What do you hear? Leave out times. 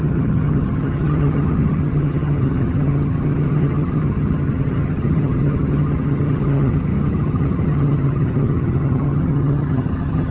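Ford Tri-Motor's radial piston engines and propellers running steadily in cruising flight, heard from inside the cabin as a loud, even drone.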